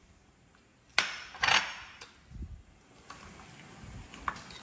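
Two sharp knocks a little over a second in, the second the loudest, then a few softer taps as a kitchen knife slices food on a wooden end-grain cutting board.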